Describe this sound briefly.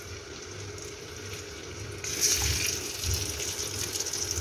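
Chicken pieces frying in hot oil in a karahi.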